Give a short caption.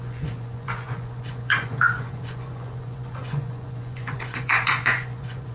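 Young African grey parrot moving about its wire cage: scattered clicks and taps.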